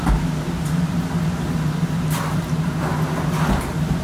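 A steady low hum, with two dull thumps: one just after the start and one near the end.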